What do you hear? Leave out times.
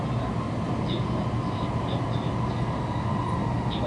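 Steady rumble and rush of a Kyushu Shinkansen bullet train heard from inside the passenger car at speed, over a low steady hum. A whine falls slowly in pitch through the first two-thirds as the train slows for its stop.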